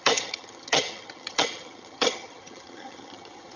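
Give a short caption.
Hand hammer striking red-hot steel from an old wrench on an anvil.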